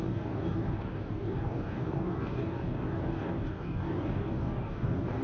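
Steady low rumble of a car driving at freeway speed, with tyre and engine noise heard from inside the cabin.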